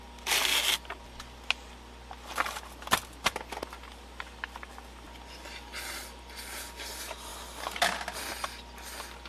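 Slurping and eating instant yukgaejang cup noodles: noisy slurps in bouts, with light clicks of utensils against the cup in between.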